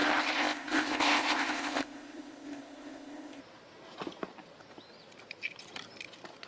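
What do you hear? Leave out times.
Machete cutting and prying into tree bark.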